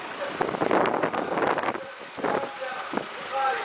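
Vehicles driving slowly past at close range on a street, engine and tyre noise swelling about half a second in and easing after two seconds.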